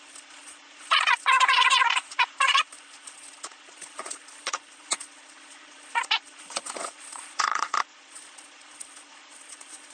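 Shells of hard-boiled eggs crackling and crinkling as they are cracked and peeled by hand. The sound comes in short irregular bursts with pauses between; the longest run is a little over half a second in, and there is another near the end. A faint steady hum runs underneath.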